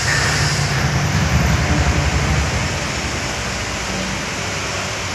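Steady hissing noise with a low rumble underneath; the hiss thins a little about half a second in.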